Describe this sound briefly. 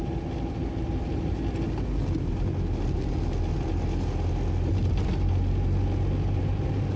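Car engine and tyre rumble heard from inside a moving car, steady and low, with the engine's hum drifting slightly up and down in pitch.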